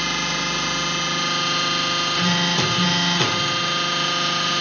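Soil interlocking brick machine's hydraulic station running with a steady hum as the top mould presses down on the brick, with a couple of brief clicks about halfway through.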